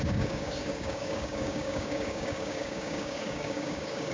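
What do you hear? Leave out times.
Electric box fan running, its motor and blades giving a steady hum.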